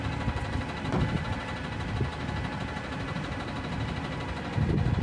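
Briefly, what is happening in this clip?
Front-loader garbage truck with a Heil body idling steadily, its engine a constant hum with a whine of fixed tones.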